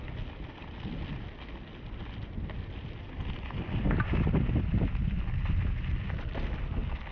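Wind buffeting the microphone over a steady rumble, with scattered knocks and rattles, louder from about three and a half seconds in.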